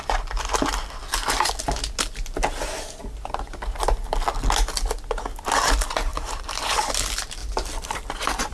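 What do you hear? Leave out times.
Clear plastic wrapper on a trading-card pack crinkling and tearing as it is peeled open by hand, with rustling and small clicks throughout.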